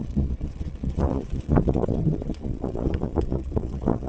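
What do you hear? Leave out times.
Bicycle rolling over stone and brick paving: a low tyre rumble with many small clicks and rattles from the bike.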